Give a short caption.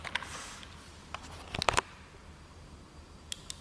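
Irregular clicks, taps and rustles of hands handling a small plastic toy car chassis, over a steady low hum.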